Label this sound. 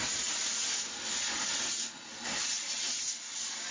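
vacuum cleaner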